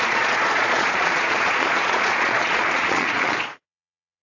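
Audience of high school students applauding in an auditorium. The applause cuts off suddenly near the end.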